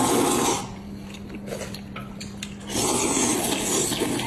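Slurping wide noodles and broth from a bowl: one slurp of about a second at the start and a longer one of about a second and a half about three seconds in, with soft chewing and clicks between.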